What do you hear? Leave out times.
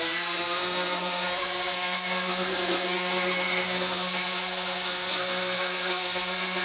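Electric palm sander switched on, spinning up to a steady whine and running against a red oak stair tread.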